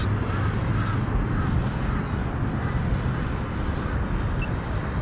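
Crows cawing several times over a steady low outdoor rumble.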